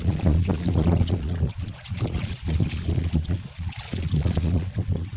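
Wind buffeting the microphone in uneven gusts over open sea, a loud low rumble that comes and goes with brief drops.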